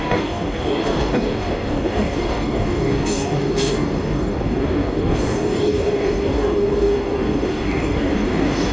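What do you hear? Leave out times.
Passenger train wheels rolling on the rails, heard from the open rear platform of the last car: a loud, steady rumble. Faint wheel squeal comes and goes on the curving track.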